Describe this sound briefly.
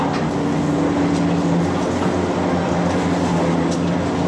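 Sawmill log haul-up chain conveyor running as it drags a log out of the mill pond: a steady mechanical clatter with a low machine hum that drops out and returns, and two spells of loud hissing.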